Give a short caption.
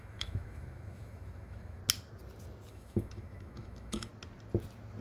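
Scattered small metal clicks and taps as parking brake shoes and a star-wheel adjuster screw are handled and fitted together.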